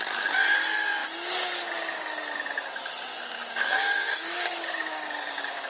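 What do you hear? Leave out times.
Power saw cutting firewood: the motor's pitch dips and recovers as it bites into the wood.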